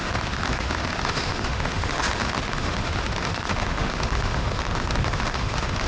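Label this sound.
rain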